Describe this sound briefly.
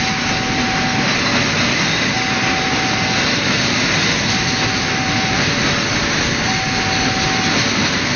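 A freight train of flat wagons rolls slowly past over a level crossing, its steel wheels running on the rails.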